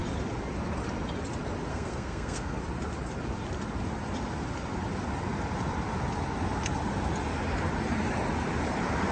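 City street traffic noise: a steady rumble of passing vehicles that grows louder near the end as a vehicle comes close.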